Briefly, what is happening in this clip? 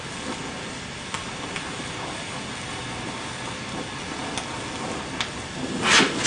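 Oxy-acetylene welding torch hissing steadily at a weld joint.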